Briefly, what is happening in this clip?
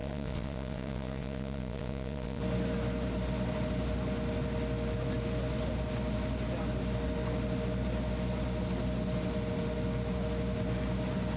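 Cabin noise of an Embraer 175 taxiing: its GE CF34-8E turbofans running at low taxi thrust, a steady hum with two constant tones over a low rumble, heard from inside the passenger cabin.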